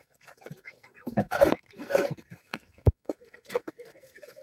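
Wooden pieces being handled and rubbed together: two short scraping strokes, then a single sharp tap about three seconds in.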